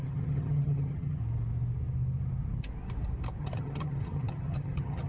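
Car engine idling, heard from inside the cabin as a steady low hum. In the second half comes a run of light, quick clicks.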